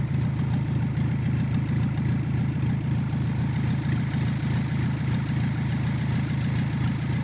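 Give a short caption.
Volkswagen Group TDI PD (Pumpe-Düse unit-injector) diesel engine idling steadily with a regular diesel clatter.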